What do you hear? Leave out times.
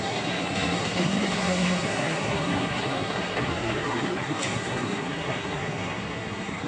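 A KAI diesel-electric locomotive hauling empty flat wagons rolls slowly through a station.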